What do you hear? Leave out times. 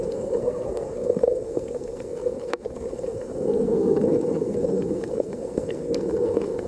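Water noise picked up by a camera held underwater.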